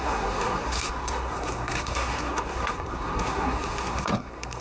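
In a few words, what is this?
car door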